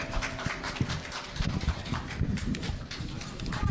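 Irregular footsteps and knocks on a wooden platform floor, with a few heavier thumps about one and a half seconds in, near the middle and at the end.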